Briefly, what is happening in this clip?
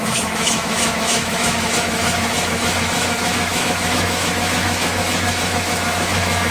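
Wahoo KICKR SNAP V2 wheel-on smart trainer under a full sprint: the rear tyre spins on the trainer's roller with a steady whine and hum, mixed with bike drivetrain noise.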